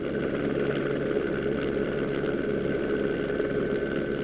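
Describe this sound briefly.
An engine running steadily at an unchanging pitch, with a faint high whine above it.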